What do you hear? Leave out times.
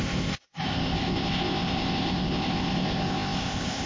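Steady low rumbling room noise of a large empty indoor pool hall.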